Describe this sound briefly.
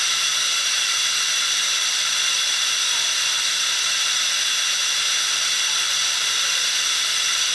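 Milk tea boiling in a saucepan: a steady hiss.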